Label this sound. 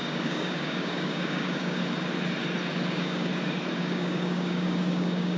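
background drone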